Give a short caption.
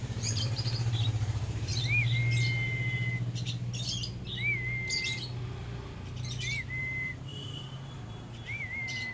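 Mynas calling again and again with sharp squawks and short up-and-down chirps.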